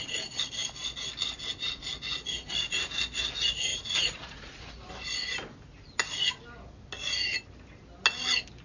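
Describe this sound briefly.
Steel double-bit axe blade being honed on a wet whetstone.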